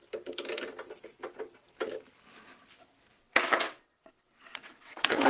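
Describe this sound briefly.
Small clicks and knocks as a number 34 drill bit is fitted into a bench drill press chuck.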